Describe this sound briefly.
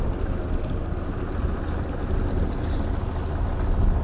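Wind buffeting the camera microphone in a steady low rumble, over the sound of choppy sea against a concrete seawall.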